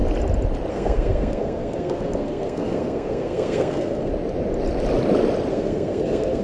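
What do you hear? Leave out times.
Steady rush of a fast-flowing river.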